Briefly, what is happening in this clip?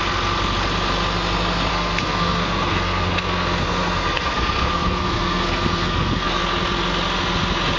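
John Deere 310SE backhoe loader's diesel engine running steadily at idle.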